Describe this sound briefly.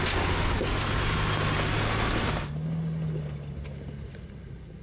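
Jeep Gladiator engine pulling at low speed up a steep, rocky hill climb.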